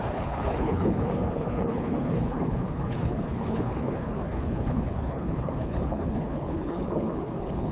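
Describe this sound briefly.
Steady, loud, low rumbling noise with no distinct events, from wind and choppy water around a small boat under a traffic bridge.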